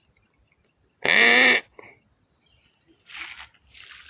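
Insects droning steadily at one high pitch, with one short loud call, rising slightly in pitch at its start, a little over a second in, and faint scuffing in the last second.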